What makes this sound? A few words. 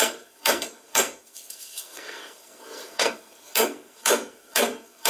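hammer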